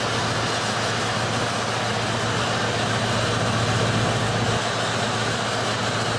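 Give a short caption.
Steady rushing noise with a constant low hum, machinery and ventilation noise from around a cruise ship's funnel on the open deck.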